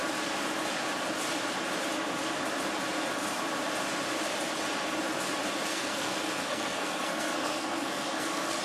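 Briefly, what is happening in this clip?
Factory machinery running: a steady, loud mechanical din with a constant high whine throughout.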